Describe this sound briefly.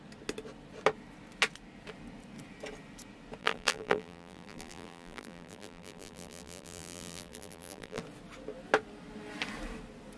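Metal table saw fence parts and hardware being handled and set against each other on a wooden workbench: an irregular series of sharp clinks and knocks, with some rubbing between them.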